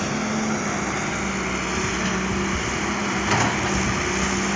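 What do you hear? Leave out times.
Wheeled excavator's diesel engine running steadily while digging, with a few sharp knocks.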